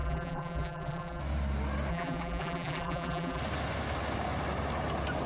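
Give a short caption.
Heavy diesel engine of a construction machine running steadily.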